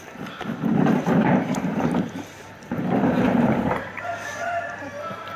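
A rooster crowing: two loud stretches of crowing, then fainter held notes near the end.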